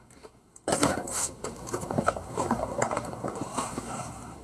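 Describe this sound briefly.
Kids' scooter clattering on brick paving during tricks: wheels and deck knocking and clacking in quick irregular hits as it is ridden, hopped and set down.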